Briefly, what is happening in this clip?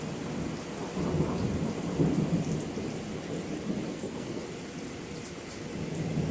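Thunder rumbling in a severe thunderstorm over steady rain.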